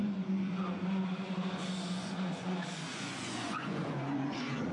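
Audi Quattro rally car's turbocharged five-cylinder engine held at high revs while its tyres spin and screech, the screech lasting about two seconds from a little over a second in.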